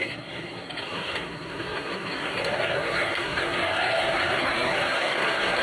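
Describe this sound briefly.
Model train running on the layout, the speaker's three Budd RDC-3 cars: a steady motor hum with a whine that rises in pitch, growing louder as it comes closer, with a few sharp clicks of the wheels on the track.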